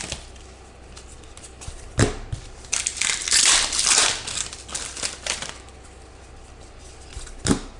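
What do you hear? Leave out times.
Foil wrappers of football trading card packs crinkling and tearing as the packs are opened by hand, with cards slid and shuffled. The rustling comes in several short bursts with quieter gaps between.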